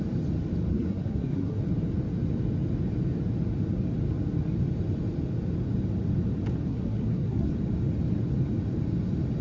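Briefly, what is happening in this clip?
Steady low rumble of jet engines and rushing air inside an airliner cabin, heard from a window seat beside the engine on the descent to landing.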